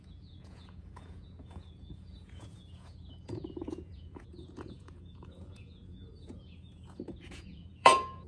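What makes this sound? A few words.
propane burner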